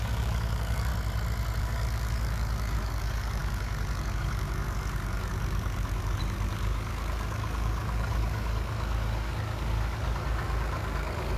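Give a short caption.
Diesel engines of two tractors, a Mahindra 575 DI XP Plus and a Swaraj 744 FE, running while they drag implements across a field: a steady low rumble with a throbbing beat.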